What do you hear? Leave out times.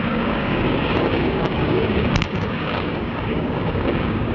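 F/A-18 Hornet jet noise mixed with the booms of air-show pyrotechnic charges set off to simulate bomb strikes.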